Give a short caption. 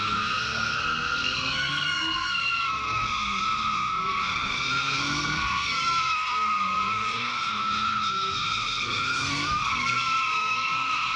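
A car doing donuts with its engine revving hard, the pitch rising and falling over and over, and tyres squealing.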